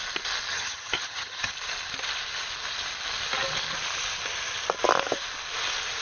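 Chopped tomatoes hitting hot oil and frying shallots in a metal pot, sizzling loudly from about a third of half a second in. Near the end a metal spoon stirs and knocks against the pot several times.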